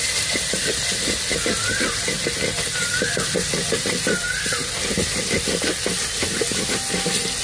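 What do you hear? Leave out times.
A tadka of onion, garlic, green chilli, tomato and raw mango sizzling in hot oil in a pan as it is stirred, the spoon scraping and tapping against the pan over and over.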